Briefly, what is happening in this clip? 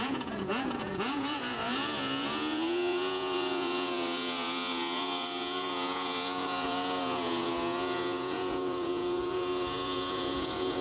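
Modified ATV engine in a tractor-pull run.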